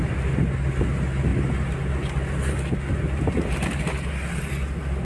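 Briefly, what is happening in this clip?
Steady engine and tyre noise of a car driving along a highway at speed, with some wind.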